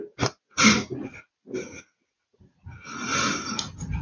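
A man laughing in short breathy bursts, then, after a brief pause, a longer breathy sound as he holds a cloth to his face.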